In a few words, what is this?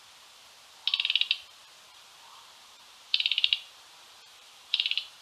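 flycatcher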